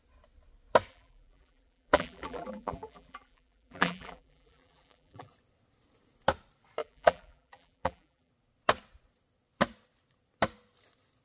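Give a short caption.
Wood being chopped by hand with a blade.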